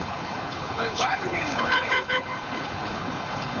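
A car horn sounds several short toots about one and a half seconds in, the ride arriving to pick up the kids. Steady outdoor noise runs underneath.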